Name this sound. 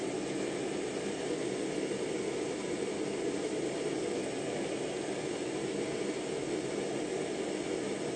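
forge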